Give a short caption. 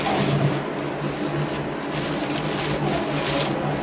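Cornstarch powder being poured onto wet chalk paste in a bowl: a soft rustling hiss with irregular small crackles, over a steady low hum.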